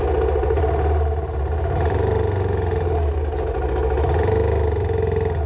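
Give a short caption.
Motorcycle engine running steadily while riding.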